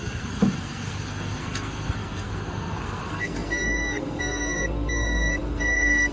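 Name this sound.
car warning chime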